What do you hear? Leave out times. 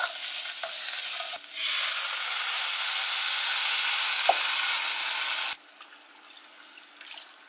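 Ground beef frying and sizzling in a pan as it is stirred. The sizzle comes in three long loud stretches, with quieter gaps holding a few clicks and knocks between them.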